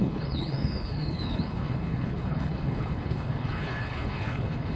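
Steady hum of city traffic heard from a rooftop, with a sharp thump just at the start. A bird gives a whistled, swooping call in the first second or so, and a vehicle horn sounds briefly about four seconds in.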